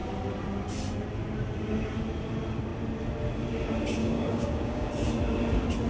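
Double-deck Sydney Trains electric suburban train moving along the platform close by: a steady rumble with motor hum. Short, sharp high-pitched sounds come every second or so, more often from about three and a half seconds in.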